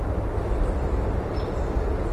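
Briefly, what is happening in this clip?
Steady outdoor rumble and hiss with no distinct pitched source, and a few faint short high chirps.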